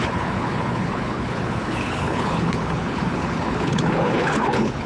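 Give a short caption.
Outdoor traffic noise, a steady rush with a faint low hum.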